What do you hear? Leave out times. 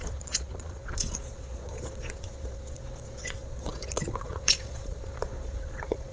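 Close-up chewing and crunching of flour-coated fried potato sticks: irregular crisp bites and crackles.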